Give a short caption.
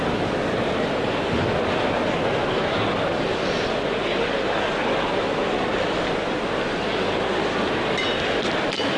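Badminton rally.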